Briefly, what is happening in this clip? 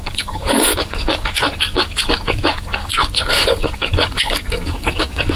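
Eating thick noodles in spicy sauce.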